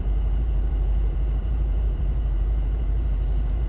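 A car's engine idling steadily, heard from inside the cabin: an even low rumble with no change in speed.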